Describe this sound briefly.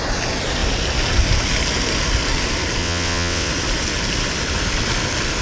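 Steady outdoor noise: wind buffeting the microphone in low gusts, over an even hiss.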